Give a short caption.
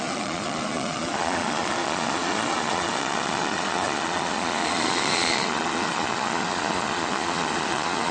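Creek water rushing steadily over rocks and pouring through a small cascade, an even, unbroken hiss of moving water.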